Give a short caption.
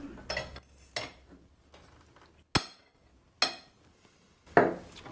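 Knives and forks clinking and scraping on dinner plates as people eat.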